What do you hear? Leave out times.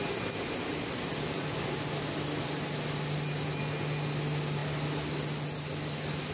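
Steady machinery noise from a continuous mercerising range running in a textile mill.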